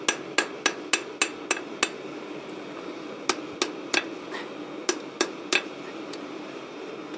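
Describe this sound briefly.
Ball-peen hammer striking a small piece of steel held in tongs on a makeshift block anvil, cupping a cut-off spanner end into a spoon. There are two separate blows.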